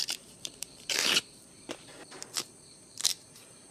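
Tough outer sheaths being torn and scraped off a tender bamboo shoot: a string of short rips and scrapes, the longest and loudest about a second in.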